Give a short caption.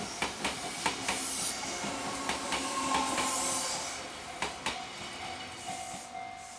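Japanese level-crossing warning bell ringing in a steady repeating pattern.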